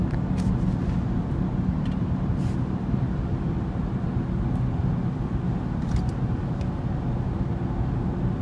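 Steady low rumble of engine and tyre noise heard inside a Honda car's cabin while it cruises at a constant speed of about 50 km/h.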